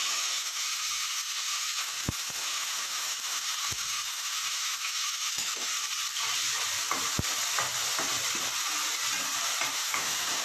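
Finely chopped onion frying in hot oil in a kadhai, a steady sizzle, with a few light knocks of the stirring spoon against the pan.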